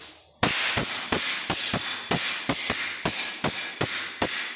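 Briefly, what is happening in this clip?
Hard tool knocking on a marble floor.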